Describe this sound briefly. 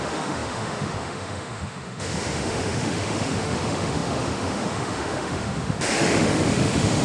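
Ocean surf breaking on a beach, with wind buffeting the microphone.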